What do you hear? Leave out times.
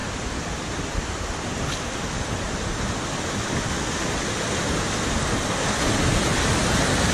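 Whitewater river rushing around a kayak, a steady roar of churning water heard from a camera low on the boat, with wind buffeting the microphone.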